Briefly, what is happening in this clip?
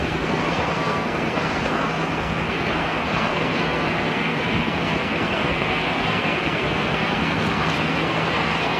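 Four jet engines of a Boeing 707 (CC-137) running with a high whine.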